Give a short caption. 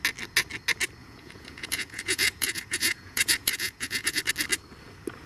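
Two quarters clicked together rapidly in hand, used as a squirrel call to imitate a squirrel's barking chatter, in three quick runs with short pauses between.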